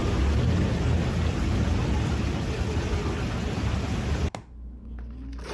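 Water rushing and bubbling into a fish tank: a steady splashing hiss that cuts off suddenly about four seconds in.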